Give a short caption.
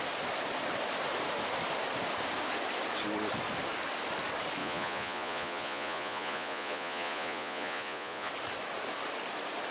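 Floodwater from a burst water main rushing across yards and the street: a loud, steady rush of water.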